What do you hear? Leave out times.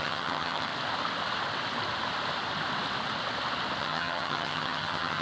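Small waterfall pouring over rocks: a steady rush of falling water.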